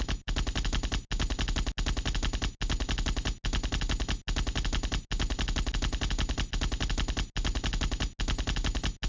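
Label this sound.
gunfire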